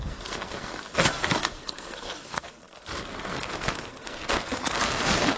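Plastic packaging crinkling and rustling as swag parts are pulled out and unwrapped, in rough spurts, loudest about half a second in and again near the end.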